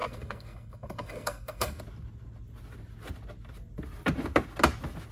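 Light, scattered clicks and taps of the trunk carpeting being pressed and tucked back into place along the trunk edge, with a few louder knocks near the end.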